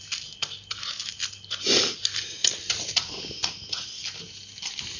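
A puppy chewing and crunching a piece of wafer ice cream cone, a run of short crisp crackles and clicks, with one louder brief noise about one and a half seconds in.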